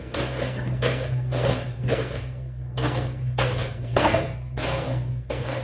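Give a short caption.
A steel shovel working freshly poured wet concrete over rebar mesh.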